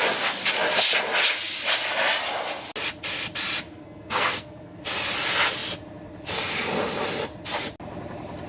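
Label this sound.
air blow gun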